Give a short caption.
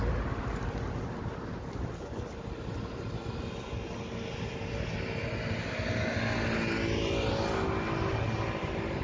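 A car passes by.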